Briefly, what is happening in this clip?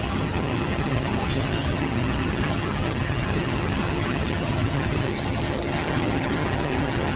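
Hydraulic press running steadily under load.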